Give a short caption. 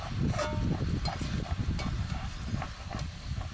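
Jackfruit pieces and mutton liver sizzling in a hot metal kadai while a metal spatula scrapes and stirs them.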